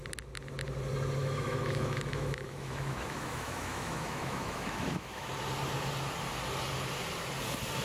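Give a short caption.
A 4x4's engine running steadily while driving over desert sand, with a low drone under continuous tyre and wind noise.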